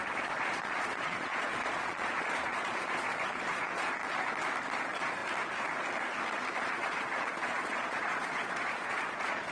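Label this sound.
applause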